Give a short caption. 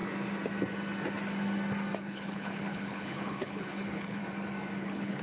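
Built-in airstair of a Boeing 737 extending from the forward door.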